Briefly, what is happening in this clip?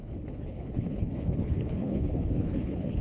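Wind rushing over the microphone and bicycle tyres rolling over a dirt trail, with a few sharp clicks and rattles from the bike.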